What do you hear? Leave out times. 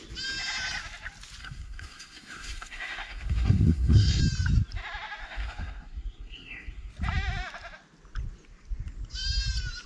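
An animal calling over and over.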